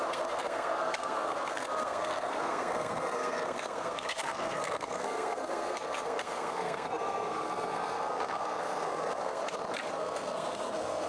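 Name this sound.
skateboard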